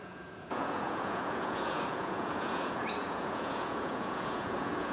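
Adelaide Metro 4000-class electric train fading away faintly, then steady wind noise on the microphone that cuts in abruptly under a second in.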